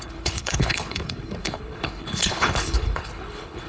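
Handling noise of a phone being picked up and carried: rustling with scattered light clicks and knocks, the sharpest about two and a half seconds in.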